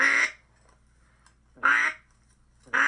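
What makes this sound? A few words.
duck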